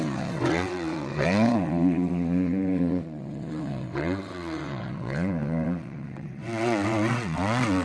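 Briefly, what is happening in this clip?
Kawasaki KX 250F four-stroke single-cylinder motocross bike ridden hard around a dirt track, its engine revving up and dropping off over and over.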